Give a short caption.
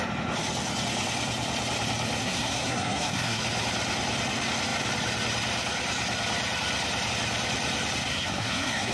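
Single-cylinder diesel engine driving a homemade circular sawmill blade that is ripping through mahogany logs.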